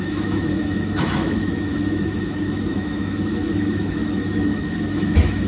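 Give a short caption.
Large electric stand mixer running steadily while it mixes shortbread dough.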